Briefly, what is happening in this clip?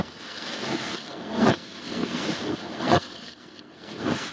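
Many New Year's Eve fireworks bangs and booms, irregular and overlapping, heard through a closed double-pane window and played in reverse, so each one swells up and cuts off abruptly.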